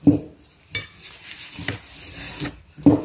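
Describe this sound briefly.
Kitchen handling sounds of kutab being made: a metal spoon tapping and scraping as tripe filling is spread on thin dough over a silicone mat, hands pressing and rubbing the folded dough, and a fluted pastry wheel trimming its edge. Irregular light taps and clicks throughout.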